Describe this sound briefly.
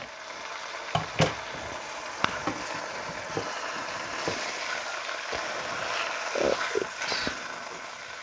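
Cooking oil sizzling in a nonstick frying pan, with sharp taps of utensils against the pan here and there.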